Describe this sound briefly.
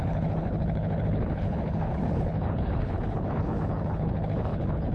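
A fishing boat's diesel engine running steadily under way while trolling.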